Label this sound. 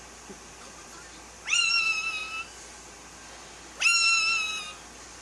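parakeet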